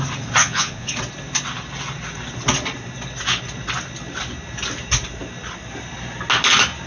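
Scattered soft wet taps and clicks as melon seeds and pulp are scraped out by hand and drop into a stainless steel sink, with a louder double knock about six seconds in.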